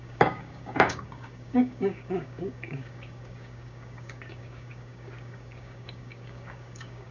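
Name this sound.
humming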